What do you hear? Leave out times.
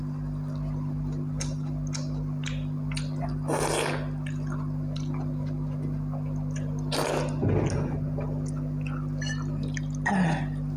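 Eating pakhala, rice soaked in water, by hand.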